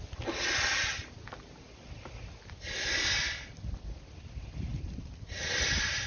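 A man blowing up a 35-inch latex balloon by mouth: three loud rushing breaths, about two and a half seconds apart.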